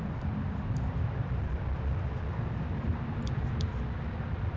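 Steady low outdoor rumble, with two brief high chirps about three and a half seconds in.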